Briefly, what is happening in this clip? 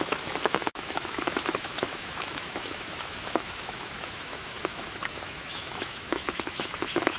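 Steady rain pattering on forest leaves, with scattered louder drips.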